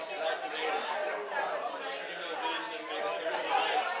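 Many voices talking at once: a congregation chatting as people greet one another.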